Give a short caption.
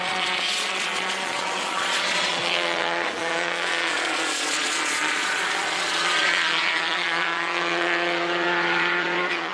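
Several historic single-seater formula racing cars at racing speed, their engines overlapping. Each engine's pitch climbs steadily, drops back at a gear change and climbs again.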